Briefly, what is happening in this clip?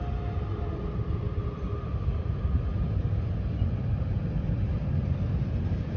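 A train passing on the line.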